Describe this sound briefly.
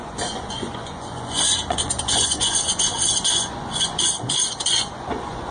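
Handling noise at stainless steel herb tincture presses.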